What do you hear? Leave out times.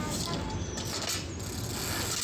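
Light metallic rattling and clinking from a child's bicycle with training wheels as it is pedalled and jolted. It comes in a few short bouts.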